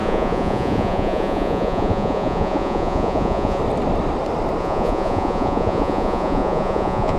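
Steady wash of ocean surf breaking on the beach, with wind rumbling on the microphone.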